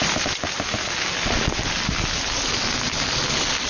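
Rain falling on the nylon fabric of a pop-up tent, heard from inside: a steady hiss of drops with scattered small ticks, and a couple of sharper knocks in the first two seconds.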